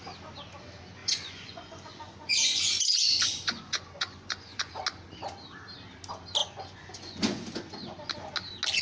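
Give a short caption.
Aseel chickens.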